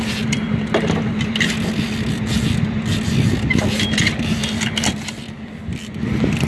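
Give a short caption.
A boat motor running at a steady pitch, with irregular clicks and knocks from the fishing reel and rod as a hooked sturgeon is being played.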